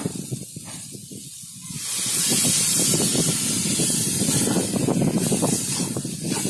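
Onion-tomato masala frying with a crackle in a hot pot. About one and a half seconds in, tamarind water is poured in and the pot breaks into a loud, steady hiss of liquid sizzling on the hot masala.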